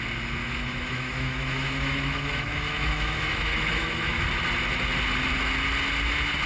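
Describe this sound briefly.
Motorcycle engine accelerating up through the gears, its pitch climbing and dropping back at each of several shifts, with wind noise on the microphone building as the bike gathers speed.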